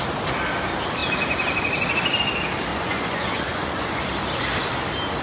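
Steady outdoor background noise. About a second in, a faint high trill rises slightly in pitch and lasts about a second and a half.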